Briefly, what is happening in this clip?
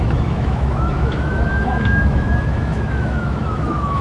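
Distant emergency-vehicle siren wailing: a single tone that slowly rises, holds and falls, about two cycles, over a steady low rumble.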